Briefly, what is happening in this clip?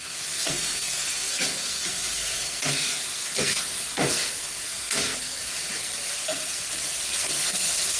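Seasoned ground chicken breast sizzling steadily on a hot round flat-top griddle.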